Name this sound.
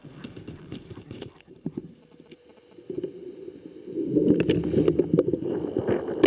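shotgun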